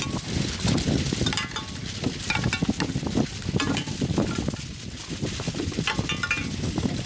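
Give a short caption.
Wind sculpture of recycled odds and ends moving in the wind, its hanging parts knocking and clinking against each other in irregular light taps, some with a brief ring.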